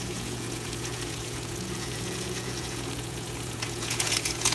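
Hot glass baking dish of tilapia and vegetables sizzling faintly over a steady low hum. The crackling grows louder near the end.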